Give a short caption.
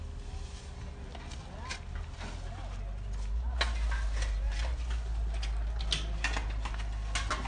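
Rakes and shovels scraping and clicking on dry, burnt ground.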